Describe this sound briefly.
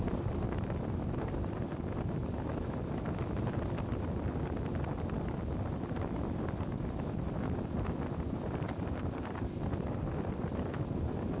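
Steady wind buffeting the microphone of a boat under way at speed, with the boat's motor running as a low, even drone underneath.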